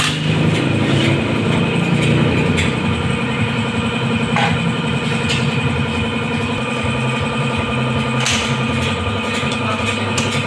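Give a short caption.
A steady hum of an engine running in the background throughout.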